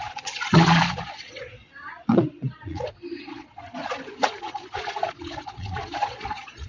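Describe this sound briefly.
Water splashing, trickling and dripping in a plastic tub as wet clothes are lifted out of laundry-blue rinse water and wrung out by hand, with a hose running into the tub.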